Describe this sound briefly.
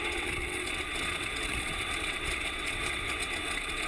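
Supercharged nitro-burning engine of a front-engine nostalgia top fuel dragster idling loudly and steadily.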